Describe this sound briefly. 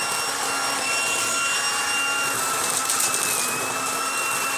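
Kaltmann Titanium 40V brushless leaf vacuum running with a steady high whine as dry leaves rattle through its shredder.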